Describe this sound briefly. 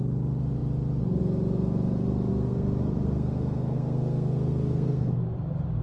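A 2015 Chevrolet Silverado's engine and exhaust, through a new Borla ProXS muffler, heard from inside the cab under hard acceleration.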